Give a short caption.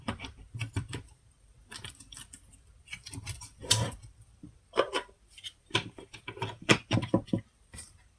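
Metal saw chain of a mini cordless chainsaw clinking and rattling in the hands as it is fitted around the guide bar and onto the drive sprocket, with irregular clicks and taps of metal on plastic.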